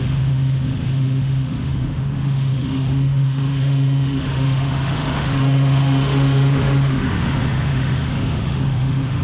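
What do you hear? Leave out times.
Walk-behind lawn mower engine running steadily while cutting overgrown grass, a constant low drone that wavers briefly a couple of times.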